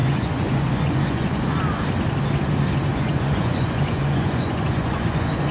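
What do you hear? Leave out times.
Outdoor background noise: a steady low hum at one pitch over a faint even hiss.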